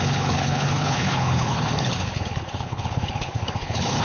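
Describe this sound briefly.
1980 Yamaha XS650's air-cooled parallel-twin engine running at idle.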